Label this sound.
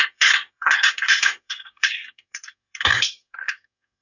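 roller chain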